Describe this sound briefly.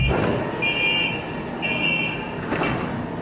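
Door-closing warning beeps on a commuter-train platform with screen doors.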